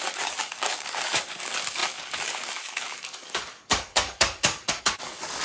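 Plastic freezer bag crinkling as frozen chopped peppers are squeezed and broken up inside it. From about three and a half seconds in comes a quick run of sharp crackles and knocks, several a second, as the bag is shaken and the frozen pieces are tipped out.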